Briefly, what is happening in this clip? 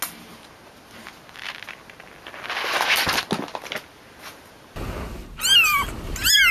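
Young kittens crying.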